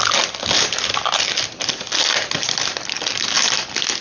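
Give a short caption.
Ice cream wrappers crinkling as they are handled and peeled open, a run of short, irregular crackles.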